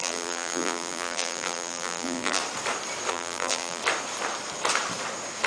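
Hoofbeats of a ridden horse walking on the dirt footing of an indoor arena: an uneven series of sharp clicks, about two a second.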